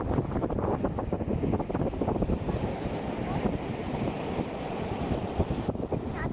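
Surf breaking on the beach with wind buffeting the microphone, a steady rushing noise heaviest in the low end.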